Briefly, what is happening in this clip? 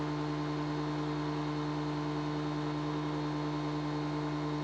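Microlight trike's engine and pusher propeller running steadily at a low idle.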